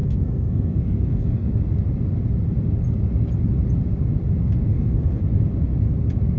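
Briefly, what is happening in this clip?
Steady low rumble inside the cabin of an Airbus A330-300 descending on approach: engine and airflow noise, with a faint steady hum and a few light clicks.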